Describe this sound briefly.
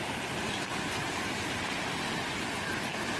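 Steady rushing of a swollen, muddy river in flood, with rain falling.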